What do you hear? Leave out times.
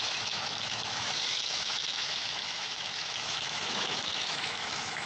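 Masala- and cornflour-coated catla fish pieces frying in hot oil in a kadhai.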